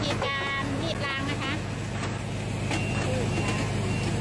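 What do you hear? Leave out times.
A steady low motor hum.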